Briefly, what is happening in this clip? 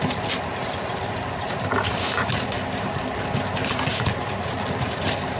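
Soft patting and rustling of hands pressing stuffed dough flat on a plastic sheet.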